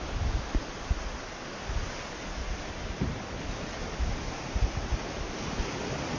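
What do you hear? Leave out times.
Small surf breaking and washing up a sandy beach in a continuous surge, with wind buffeting the microphone in gusts.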